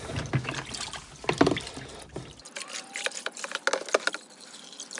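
Water sloshing and dripping in a plastic tub as a foam air filter is squeezed and kneaded by hand in soapy cold water, with irregular small splashes.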